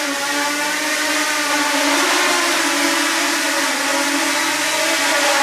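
DJI Mini 2 drone's propellers whining as it hovers against a strong fan-made wind of about 25 km/h, with the rush of the fan's air underneath. The motors constantly change speed to hold position: the whine rises about two seconds in and drops again near the end.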